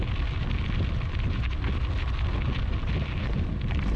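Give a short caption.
Steady wind buffeting on a bike-mounted microphone, a dense low rumble, mixed with the crackling hiss of bicycle tyres rolling over a gravel track.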